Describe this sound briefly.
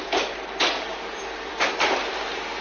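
Fly ash brick making machine running: a steady machine hum broken by about a dozen sharp, unevenly spaced metal clanks and knocks as its press and mould parts work.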